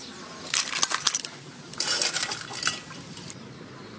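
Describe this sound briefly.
Scattered clinks and knocks of cooking pots and utensils.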